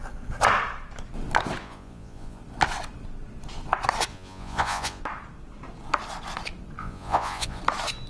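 Kitchen knife slicing Vietnamese sausage into thin rounds, the blade knocking on the cutting board with each cut. About a dozen sharp, unevenly spaced knocks come roughly one a second.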